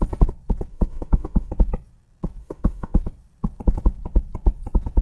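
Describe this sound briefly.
Stylus tip tapping and clicking on a tablet screen while handwriting an equation: a quick, irregular run of sharp taps with a couple of short pauses.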